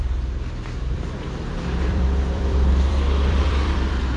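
A motor vehicle's engine running low and steady as it passes close by, growing louder to a peak about three seconds in, then easing off.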